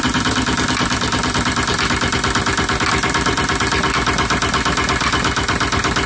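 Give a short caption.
Retrol SE-02 model steam engine running with a rapid, even mechanical beat while it drives a mini water pump.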